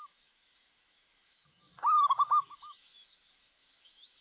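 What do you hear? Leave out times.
Zebra dove (perkutut) calling.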